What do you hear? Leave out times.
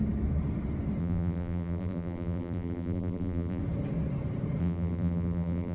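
Inside a moving tram.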